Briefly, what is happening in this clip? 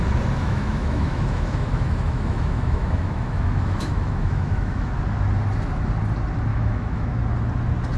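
Steady rumble of road traffic, heaviest in the low end, with a few faint clicks.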